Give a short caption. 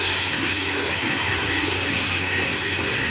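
Homemade bandsaw sawmill running and ripping lengthwise through a trembesi (rain tree) log: a steady motor hum under the hiss of the band blade in the wood.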